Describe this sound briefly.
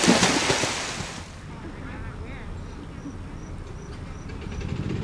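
Horse splashing through the water jump on a cross-country course.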